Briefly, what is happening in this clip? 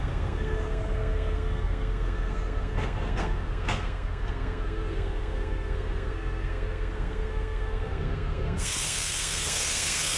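Diesel train engine idling with a steady low hum.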